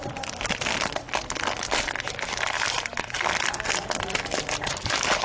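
Plastic shrink-wrap crinkling and crackling as it is worked off a sealed trading-card box: a dense, uneven run of small crackles and clicks.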